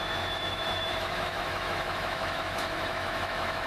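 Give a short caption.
Ropa Tiger self-propelled sugar beet harvester running under load: a steady mix of diesel engine and conveyor noise.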